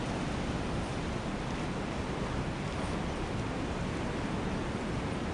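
Blizzard wind blowing steadily and buffeting the microphone with a low rumble.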